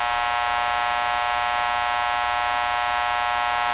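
Steady electrical hum with a buzzy row of high overtones, unchanging throughout; nothing else is heard.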